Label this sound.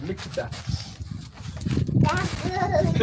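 toddler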